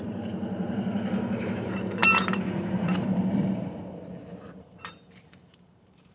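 Two sharp, ringing metallic clinks, a loud one a little over one and a half seconds in and a softer one about four and a half seconds in, like metal struck or set down. Under them a low steady hum swells and then fades away.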